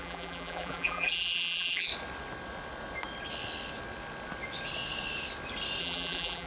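Four short buzzy, trilled calls from marsh wildlife, each under a second long, the first and loudest about a second in.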